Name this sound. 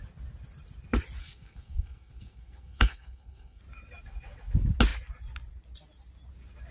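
knocking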